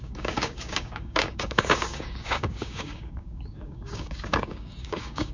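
Paper rustling and crinkling as a printed order invoice is handled and held up, with irregular sharp crackles and a brief lull a little past the middle.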